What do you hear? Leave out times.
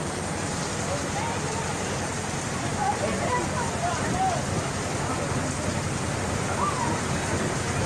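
Heavy rain falling steadily on a flooded street, a constant even hiss.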